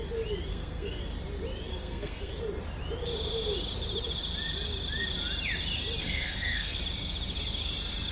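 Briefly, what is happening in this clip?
Birds chirping and calling over a steady low rumble of outdoor background noise.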